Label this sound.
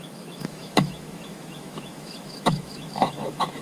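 hand tool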